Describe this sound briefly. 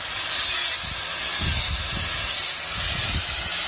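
Handheld angle grinder running with its disc ground against the steel edge of a cleaver blade, sharpening it: a continuous grinding whine whose pitch drifts up and down as the disc is worked along the edge.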